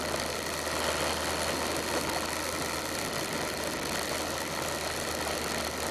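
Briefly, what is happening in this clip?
Vehicle driving along a gravel road: a steady engine hum with tyre noise from the gravel.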